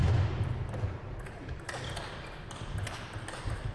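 Table tennis rally: a loud thump at the start, then a string of sharp, irregular clicks of the plastic ball off rackets and table, with low thuds of players' shoes on the court floor.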